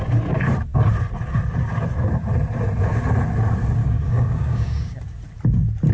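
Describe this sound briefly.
Canoe hull scraping and grinding over rocks in a shallow creek bed, a loud low rumble carried through the hull-mounted camera, with a few sharp knocks against stone.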